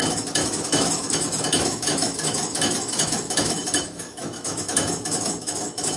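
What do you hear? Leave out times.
Wire whisk beating an egg-yolk sabayon in a bowl.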